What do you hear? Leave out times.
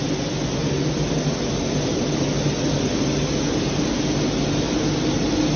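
Fingerless oblique-type single-facer corrugation machine running, a steady mechanical hum under a continuous hiss, without break.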